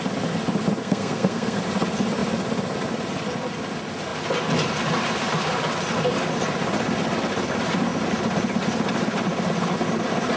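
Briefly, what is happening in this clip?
GIPOKOMBI RC 130 C mobile crushing and screening plant running under load, a steady, loud mechanical din of its engine and of rock being crushed.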